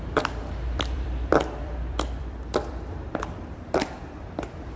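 Stiletto heels, worn down to their metal nails, striking hard paving in a steady walk: a loud, sharp clip-clop, about one click every 0.6 seconds.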